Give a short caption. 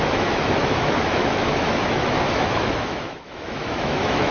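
Steady rain falling, an even hiss of drops.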